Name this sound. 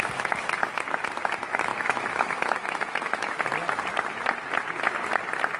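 applause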